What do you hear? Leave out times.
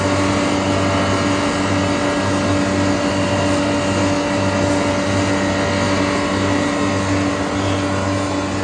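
Mattison rotary knife lathe running as it turns a pine spindle.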